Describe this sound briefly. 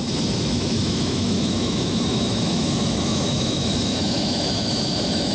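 Light aircraft's propeller engine droning steadily, heard from inside the cabin of a high-wing plane in flight.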